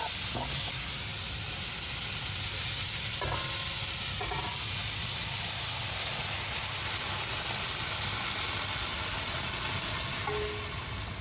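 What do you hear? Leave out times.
Minced pork sizzling in a hot stainless-steel wok while a spatula stirs and scrapes it around the pan, with a few short ringing knocks of the spatula on the wok.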